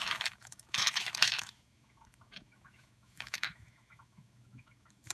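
Plastic Wallflowers refill bulbs clattering and rustling as they are gathered and moved by hand over carpet: two short bursts in the first two seconds, then a few faint clicks and one more brief clatter.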